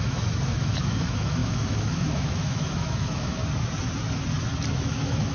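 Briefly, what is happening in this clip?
Steady low rumble of outdoor background noise.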